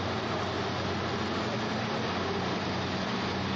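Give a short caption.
Diesel passenger train's engines running steadily as it pulls out along the platform: a constant low drone.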